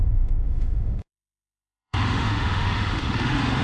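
Low road rumble inside a moving car's cabin, cut off by about a second of silence. Then a Honda motorcycle's engine runs steadily as the bike rides along, with a broad rush of noise over it.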